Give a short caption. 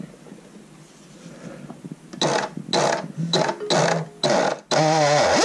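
Surpass 6900 KV brushless motor in an FT009 RC boat, run out of the water at around 75% throttle.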